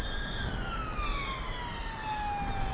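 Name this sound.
police siren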